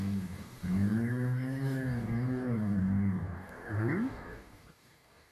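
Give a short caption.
North Atlantic right whale calls: two long calls with harmonics, each arching up and down in pitch.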